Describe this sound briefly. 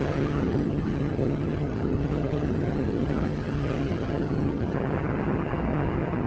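Steady rush of wind on the microphone, with road and engine noise from a 2023 Suzuki GSX-8S ridden at speed.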